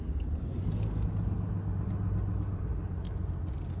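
Truck driving on the road, heard from inside the cab: a steady low rumble of engine and tyres.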